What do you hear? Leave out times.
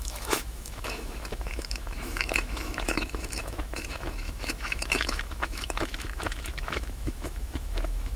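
Close-miked chewing and biting of soft cheese rice-flour cake topped with cream, with occasional sharp clicks and a steady low hum underneath.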